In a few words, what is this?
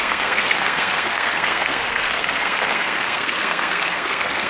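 audience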